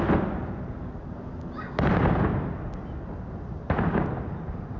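Aerial fireworks shells bursting overhead: three loud bangs about two seconds apart, each followed by an echo that dies away.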